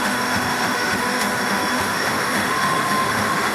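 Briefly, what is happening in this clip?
Collating machine for carbonless computer forms running at speed: a steady, dense mechanical clatter of rollers and paper feed, with a few steady high whining tones held over it.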